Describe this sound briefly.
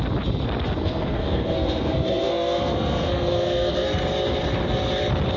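Loud, steady wind rush and rail running noise at the open window of a moving passenger coach.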